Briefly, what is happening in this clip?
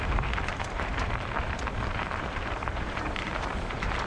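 Steady noise of a bicycle rolling through snow on a road: tyres on the snowy surface, with wind rumbling on the microphone.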